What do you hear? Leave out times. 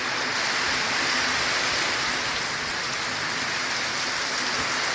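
Heavy rain drumming steadily on a corrugated zinc roof and streaming off its edge onto the ground.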